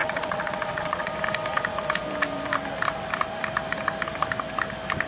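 A small crowd clapping unevenly, many separate claps, over a steady mechanical whine from a parked jet airliner or its airport ground equipment.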